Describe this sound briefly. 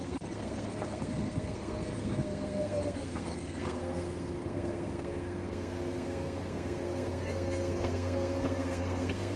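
Remote-control model excavator running while it digs and loads soil: a steady motor drone whose pitch shifts a few times as it works, with short scrapes and clicks of dirt.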